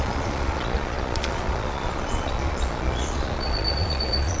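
Steady outdoor background noise: a low rumble under an even hiss, with a single faint click about one and a half seconds in.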